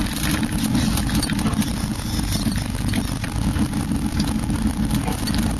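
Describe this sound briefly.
4x4's engine running at low speed, a steady low rumble heard from inside the cab as it crawls along a rough, rutted dirt track, with occasional knocks and rattles from the bumpy ground.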